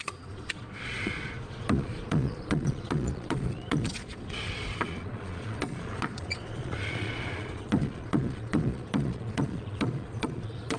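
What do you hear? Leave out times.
Mallet blows on the copper-capped handle of a woodcarving gouge as it cuts into a wooden post.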